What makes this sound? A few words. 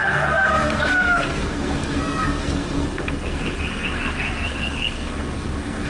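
rooster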